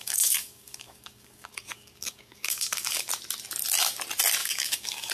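Foil wrapper of a Pokémon card booster pack crinkling and being torn open by hand. There is a short burst of crinkling at the start, a lull, then a longer run of crackling and ripping from about halfway through.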